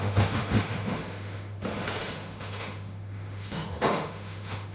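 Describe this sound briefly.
Bread knife sawing back and forth through the crisp crust of a sourdough loaf, rasping and crackling in runs of quick strokes with short pauses. The strokes thin out as the cut finishes.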